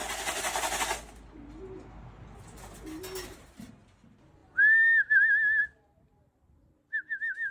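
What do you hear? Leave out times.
A person whistling to call racing pigeons down to the loft.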